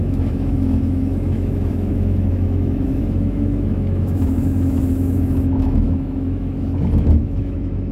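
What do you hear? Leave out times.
Wheeled excavator's diesel engine running steadily under digging load, heard from the operator's cab, with a wavering hum from the machine.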